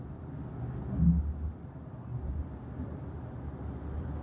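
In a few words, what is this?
background rumble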